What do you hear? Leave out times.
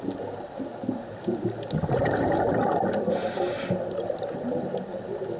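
Scuba diver breathing through a regulator underwater.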